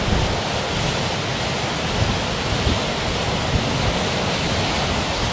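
Strong wind gusting against the microphone in irregular low buffets, over a steady rushing of wind and surf.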